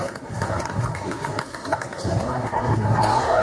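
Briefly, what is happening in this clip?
A basketball bouncing on a hardwood court in a large, echoing sports hall, with players' and spectators' voices.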